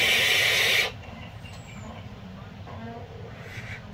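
A vape draw through a Hellvape Fat Rabbit rebuildable tank atomizer, with its airflow fully open: air hisses steadily through the airflow slots and the firing coil, then cuts off abruptly about a second in.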